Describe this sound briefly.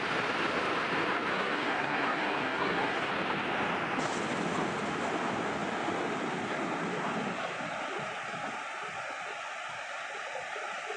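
Waterfall water cascading down a sloping rock face in a loud, steady rush.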